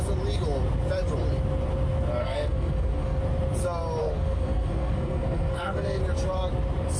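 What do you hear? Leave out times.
Semi truck cab at highway speed: a steady low engine and road rumble, with a steady tone running under it. A man's voice talks over it at intervals.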